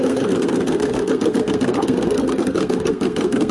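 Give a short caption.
Several drummers playing a fast, continuous roll with sticks on plastic barrels topped with plastic tubs.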